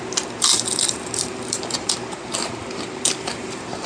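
Eating sounds at a meal: a quick run of crisp clicks and crunches just under a second in, then scattered single clicks, over a faint steady hum.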